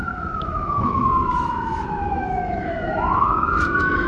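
Emergency vehicle siren wailing, its pitch sliding slowly up and down, with two wails overlapping and one climbing again about three seconds in.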